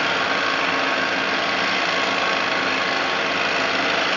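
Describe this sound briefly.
Pneumatic jackhammers breaking up concrete, a dense continuous hammering over the steady running of the towable air compressor that drives them.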